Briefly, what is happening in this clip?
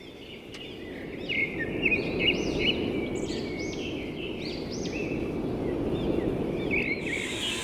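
Outdoor ambience of birds chirping.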